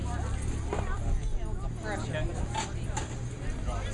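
Indistinct chatter of several people talking at once, over a steady low rumble.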